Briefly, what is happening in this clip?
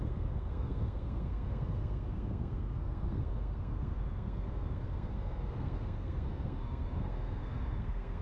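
Car driving, with steady road and engine noise.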